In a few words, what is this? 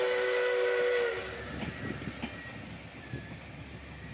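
steam whistle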